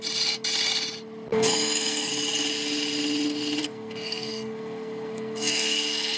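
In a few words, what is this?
wood scraping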